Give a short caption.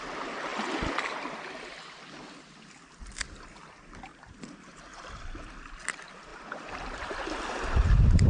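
Kitchen knife slicing a white radish on a wooden cutting board: a sharp tap each time the blade goes through and meets the board, at irregular intervals.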